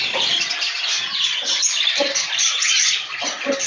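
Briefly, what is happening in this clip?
Many small caged birds chirping at once, a dense continuous twittering.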